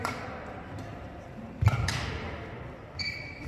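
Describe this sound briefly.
Badminton rally.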